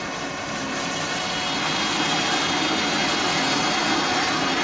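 Metal lathe running, its workpiece spinning dry against an ungreased dead center. The sound builds over the first couple of seconds, then holds steady; the dry friction is heating the center until its tip welds to the work.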